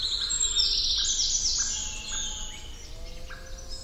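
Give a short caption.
Woodland birds singing together in a dense chorus: fast high trills and chirps from several songbirds overlap, with a few lower calls, over a steady low rumble.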